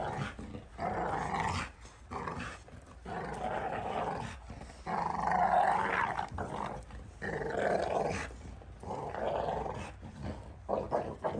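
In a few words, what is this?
dog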